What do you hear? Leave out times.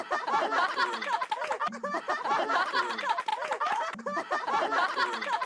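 A group of young men laughing together, many voices overlapping.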